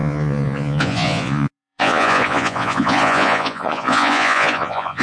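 Thick sohan halwa mixture bubbling in a large iron wok as it cooks down to thicken, with a spoon stirring and scraping through it. The sound drops out briefly a little under one and a half seconds in.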